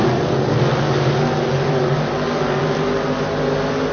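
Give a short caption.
A field of USRA Limited Modified dirt-track race cars running laps in a heat race, their V8 engines rising and falling in pitch as the pack passes.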